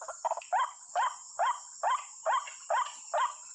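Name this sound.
bird caller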